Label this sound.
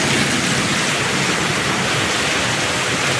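rain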